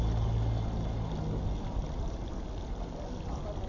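Outdoor street ambience: a steady low rumble and hiss, with a low hum that fades out after about a second.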